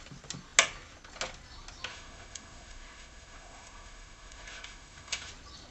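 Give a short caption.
Scattered light clicks and taps as stripped wire ends are handled and touched to the terminals of an opened mixer-grinder motor in a series-lamp test.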